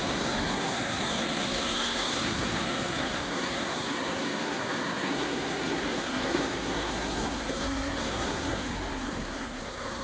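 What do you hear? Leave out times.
Ford GAA 18-litre V8 tank engine, fuel-injected with twin Garrett turbochargers, running steadily on its very first start.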